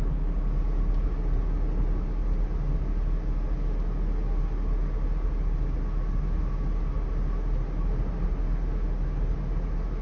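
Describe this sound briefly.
Maruti Suzuki Alto K10 driving at about 50 km/h on a wet road, heard from inside the cabin: a steady low rumble of engine and tyre noise.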